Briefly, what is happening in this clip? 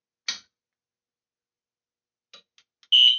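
A fire alarm pull station's handle is pulled with one sharp click.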